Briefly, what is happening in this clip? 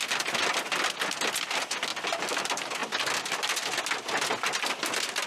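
A hailstorm: heavy rain and hail falling on grass, paths and paving, a dense steady hiss full of sharp little hits. It breaks off for an instant a few times.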